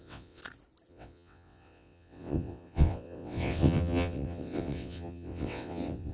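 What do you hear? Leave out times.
Irregular knocks, clicks and scraping from handling a spinning rod and reel in a jon boat, with a few louder low rumbles in between.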